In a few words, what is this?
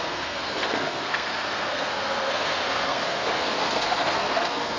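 water spray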